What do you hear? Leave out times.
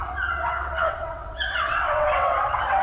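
A pack of beagles baying together while running a rabbit.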